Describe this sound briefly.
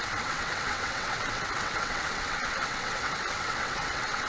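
Small waterfall pouring onto river rocks close by.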